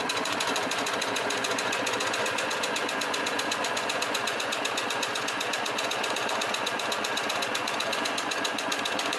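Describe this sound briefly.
Golden Wheel CSU 8671DN industrial sewing machine starting suddenly and stitching at speed, its needle mechanism clattering in a rapid even rhythm as it sews binding tape onto a fabric edge.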